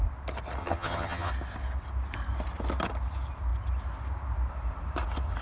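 Hands handling a phone's box and packaging: rustling and scattered clicks, with one sharp click about three seconds in, over a steady low rumble.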